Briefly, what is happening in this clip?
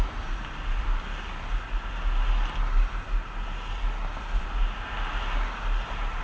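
Wind buffeting the camera microphone in uneven gusts, over the steady rolling hiss of skateboard wheels on an asphalt path.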